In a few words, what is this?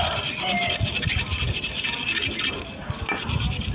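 rooster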